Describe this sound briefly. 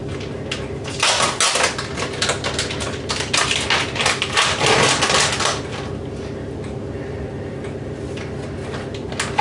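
Plastic packet of sliced ham being pulled open and handled.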